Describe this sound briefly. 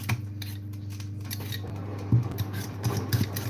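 Potatoes being peeled with a handheld vegetable peeler: a run of quick, light scraping strokes and clicks.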